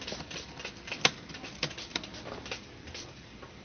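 Scattered light clicks and taps of laptop screws and plastic case parts being handled during reassembly, the sharpest click about a second in and a short cluster of them near the end.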